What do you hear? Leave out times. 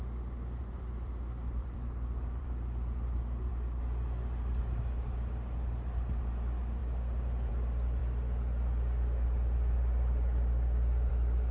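Boat engine running out on the lake: a steady low drone that slowly grows louder as the boat comes by.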